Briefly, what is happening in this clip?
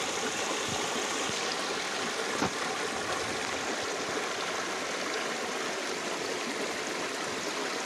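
Small river babbling over stones, a steady rush of flowing water.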